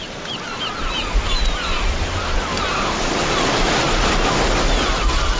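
Ocean surf washing, fading in from silence, with birds chirping over it throughout.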